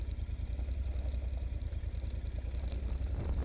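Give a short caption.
Yamaha Super Ténéré motorcycle's parallel-twin engine running steadily, heard from a camera on the bike, with clatter and knocks as the bike jolts over a very rough rocky track.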